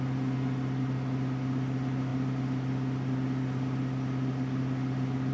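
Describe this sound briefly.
Motorboat engine running at cruising speed: a steady, even drone over a hiss of wind and water.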